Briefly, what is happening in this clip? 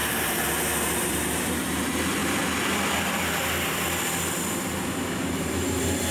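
DB class 612 diesel multiple unit running past, its diesel engines giving a steady low drone over the rolling noise of the wheels. The sound fades as the train draws away.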